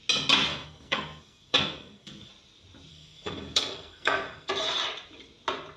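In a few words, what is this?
spoon and pot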